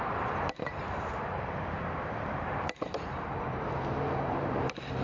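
Three hard hammer blows clang on a Harbor Freight 55 lb cast-iron anvil with a welded-on A2 steel top plate, about two seconds apart, each with a short high metallic ring; the middle blow is followed by a quick second knock. A low steady vehicle engine hum comes in after the middle.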